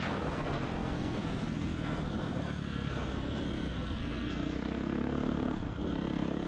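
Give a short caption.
2017 Husqvarna FC350 single-cylinder four-stroke motocross engine being ridden hard, revving up and dropping back again and again through gear changes, with a few short knocks along the way.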